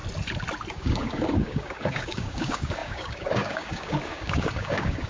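Choppy river water splashing and slapping against a small wooden boat's hull in irregular bursts, with wind buffeting the microphone.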